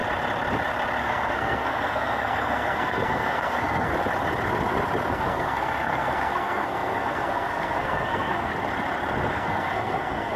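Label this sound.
diesel engine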